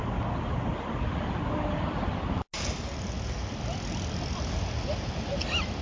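Steady outdoor urban ambience: a low rumble of open-air noise with faint distant voices. The sound drops out for an instant just before two and a half seconds in, at an edit.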